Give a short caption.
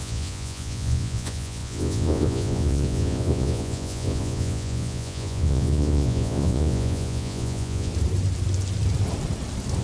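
Thunderstorm: steady rain hissing.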